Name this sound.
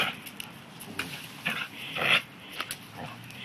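dog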